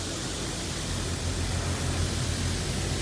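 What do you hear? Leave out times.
Automatic car wash spraying the car, heard from inside the cabin.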